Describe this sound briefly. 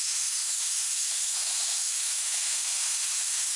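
Two beef steaks sizzling in hot oil in a Trangia Storm Cooker frying pan heated by an alcohol burner: a steady, dense frying hiss.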